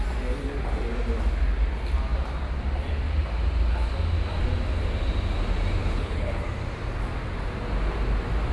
Walking from the station platform, Walking to the station exit direction
Zuoying District, Kaohsiung City, Taiwan, 15 May 2014, 10:48